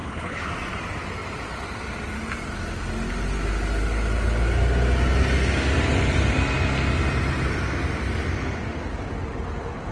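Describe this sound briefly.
A road vehicle drives past.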